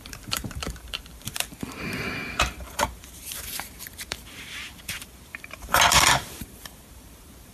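Crafting handling noises as a clear acrylic stamp block and an embossing ink pad are worked over cardstock: scattered light clicks, taps and rustles, with a louder scratchy burst of rapid taps about five and a half seconds in.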